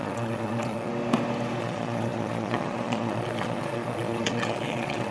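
A steady low mechanical hum with scattered light knocks and clicks.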